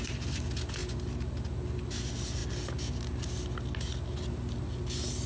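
A sheet of paper rustling and being creased by hand as it is folded in half into a triangle: soft scraping rustles, the longest about one and a half seconds in and again near the end, with a few small clicks. A faint steady hum lies underneath.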